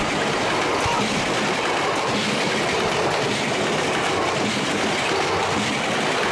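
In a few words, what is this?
train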